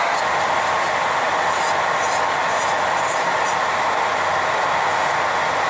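Electric nail drill (e-file) running with a steady whine while its bit files a fingernail, with short scratchy bursts in the first half as the bit bites the nail. A nail dust-collector fan runs steadily underneath.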